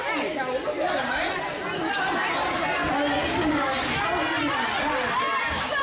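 A crowd of spectators chattering and calling out at once, many voices overlapping with no single clear speaker.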